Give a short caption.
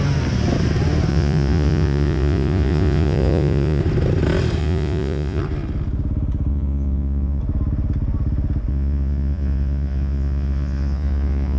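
Enduro motorcycle engine running while ridden, its pitch rising and falling with the throttle.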